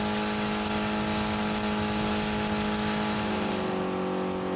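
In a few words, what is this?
car engine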